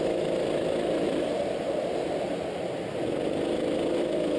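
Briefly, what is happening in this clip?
Go-kart engine running flat out on a lap, its revs rising and falling again and again as the kart accelerates along the straights and slows for the corners.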